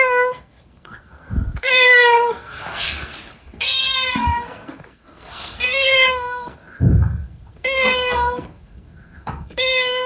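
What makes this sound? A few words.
cat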